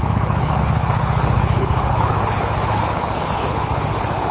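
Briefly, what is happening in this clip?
An engine running steadily at idle, a low, even hum with a fast flutter.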